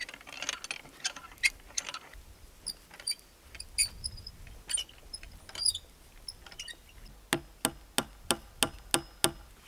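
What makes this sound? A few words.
woodworking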